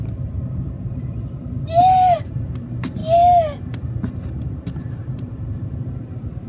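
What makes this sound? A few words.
voice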